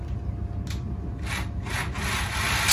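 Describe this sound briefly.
Jigsaw with a fine metal-cutting blade cutting through 2 mm aluminium sheet.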